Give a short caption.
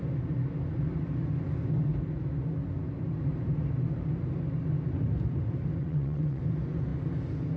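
Steady engine and tyre-on-road noise of a car driving along a city street.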